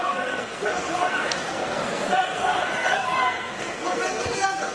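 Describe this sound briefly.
Many voices shouting and calling at once, as spectators and coaches yell during a wrestling bout.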